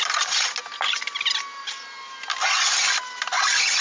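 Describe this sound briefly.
Hand plane set to a coarse cut, stroked again and again along the edge of a mahogany plank and shaving wood off.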